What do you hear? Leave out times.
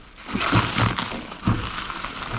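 Plastic bubble wrap crinkling continuously as it is pulled open and unwrapped by hand.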